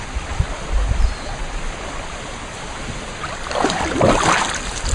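Creek water flowing and gurgling around an inner tube, with a short run of splashes in the water about two-thirds of the way through.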